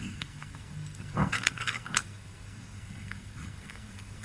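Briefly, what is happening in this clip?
Cat crunching dry kibble: faint chewing.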